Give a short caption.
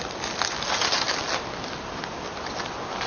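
Fingernails and fingers scratching and crinkling thin HDPE and LDPE plastic bags.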